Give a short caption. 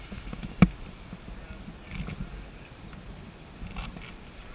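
Ski gear clicking and knocking as a skier shuffles in place, heard muffled through a body-worn action camera, with irregular low rumbling thumps. Several sharp knocks stand out.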